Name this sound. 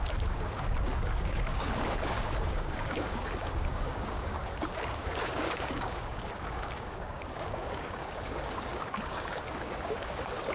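water splashing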